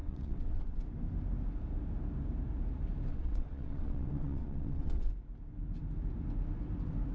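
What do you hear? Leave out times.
In-cabin road and engine noise of a 2010 Chevrolet Captiva's 2.0 VCDi four-cylinder turbodiesel under way, a steady low rumble of engine and tyres.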